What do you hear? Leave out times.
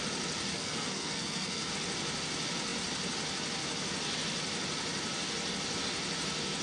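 Steady mechanical hum and hiss of background machinery or ventilation, unchanging throughout.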